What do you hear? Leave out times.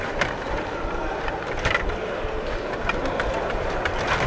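Rod hockey table in play: a continuous clatter of rods rattling and being spun in their slots, plastic players knocking the puck and the puck hitting the boards.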